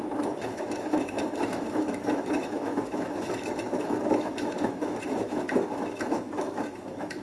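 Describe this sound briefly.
Beko WMB81445L front-loading washing machine's drum tumbling a wet load on its Cotton 60°C programme.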